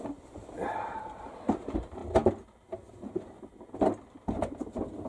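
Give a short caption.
Irregular knocks, clicks and a brief scrape of small objects being handled and set down on a hobby workbench.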